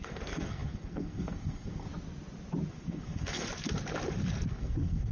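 Wind rumbling steadily on the microphone while water laps and splashes against a boat's hull. The loudest splash comes about three and a half seconds in.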